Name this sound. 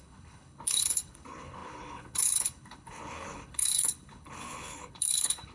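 ratchet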